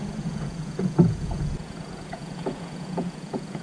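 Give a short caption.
Small clicks and taps of fishing tackle and the plastic kayak being handled while a live bait fish is rigged.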